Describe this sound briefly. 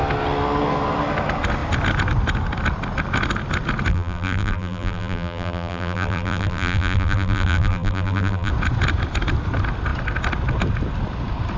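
Road traffic passing, with a steady low wind rumble on the microphone and scattered crackles.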